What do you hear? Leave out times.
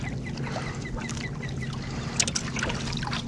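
A steady low mechanical hum aboard a fishing boat, with scattered small clicks and light splashes as fishing line and tackle are handled at the water.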